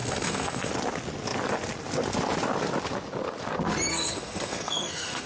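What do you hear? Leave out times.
Footsteps and ski gear being handled and carried, in an uneven shuffle of noise.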